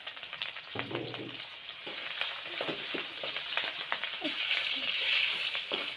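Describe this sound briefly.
Sliced onions and other slices frying in hot oil in a black wok, with a steady sizzle, stirred with a metal spatula that scrapes and taps against the pan.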